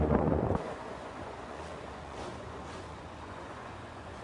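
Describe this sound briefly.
Cabin sound of a Land Rover Defender driving slowly in snow mode on a snowy, icy road: a low, steady engine hum with road noise.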